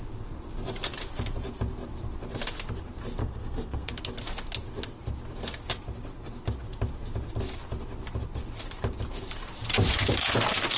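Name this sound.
jacket rustle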